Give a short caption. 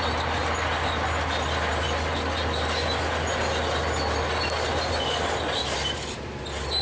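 Heavy earthmoving machinery working: a diesel engine runs steadily under dense clanking.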